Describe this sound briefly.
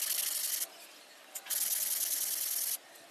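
A wooden board being rubbed by hand across a sheet of sandpaper laid flat, hand sanding.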